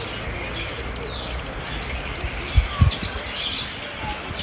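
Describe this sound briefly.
Several birds chirping and calling, short high chirps and whistling notes scattered throughout.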